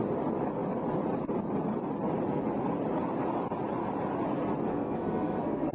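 Steady loud rushing noise of a three-wheeled downhill cart rolling fast on asphalt: wheel rumble on the road mixed with wind on the microphone, with a few faint clicks.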